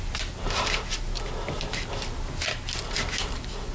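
Hands handling fuel line and tools on a newspaper-covered bench: light paper rustling with a few small, sharp clicks.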